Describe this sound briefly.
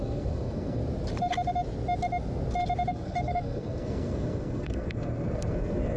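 Metal detector sounding short, repeated beeps of one medium-pitched tone as the coil is swept back and forth over a buried target, in two clusters of several beeps each: the signal of a coin, which turns out to be a penny. Under it runs a steady low rush of surf and wind.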